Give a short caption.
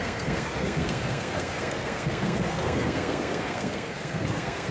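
Heavy rain pouring down in a dense steady hiss.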